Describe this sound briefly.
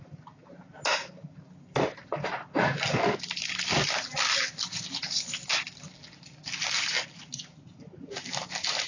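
A trading card box being opened and the wrapped card pack inside torn open by hand: a long run of short paper-and-plastic crinkles, sharp clicks and tearing noises with brief pauses between them.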